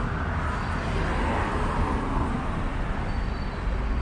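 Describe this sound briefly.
Road traffic on a city street: cars and a pickup truck driving past.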